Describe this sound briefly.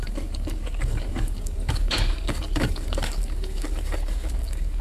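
Close-miked eating: biting and chewing crunchy fried pakoda and fried rice eaten by hand, with many short crunches and clicks scattered throughout.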